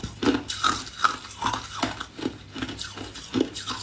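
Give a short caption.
Hard ice being bitten and chewed close to the microphone: a dense run of sharp crunches and cracks.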